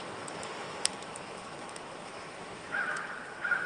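Wood campfire crackling faintly, with a few sharp pops about a second in. Near the end a short call sounds twice.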